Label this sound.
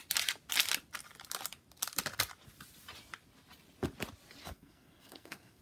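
plastic wrapper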